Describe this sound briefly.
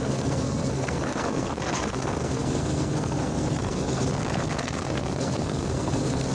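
Small aircraft's engine running at a steady drone in flight, with wind rushing over the microphone.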